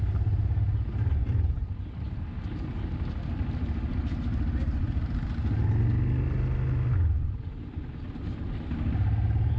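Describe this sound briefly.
Small motorcycle engine running as it is ridden.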